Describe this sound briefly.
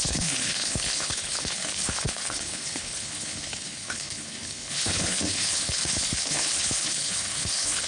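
Julienned ginger deep-frying in hot oil in a wok, sizzling loudly, with a wooden spatula scraping and clicking against the wok as it is stirred.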